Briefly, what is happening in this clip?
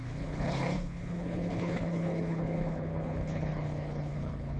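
Mercedes-AMG C63 Black Series 6.2-litre V8, heard inside the cabin, pulling through the gears: its note climbs and falls again and again.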